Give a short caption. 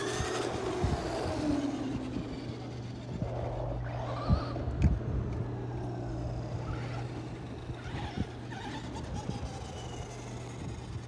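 Two Traxxas 2WD RC trucks, a Stampede and a Rustler, racing: the whine of their electric motors rises as they accelerate, with tyre noise on asphalt.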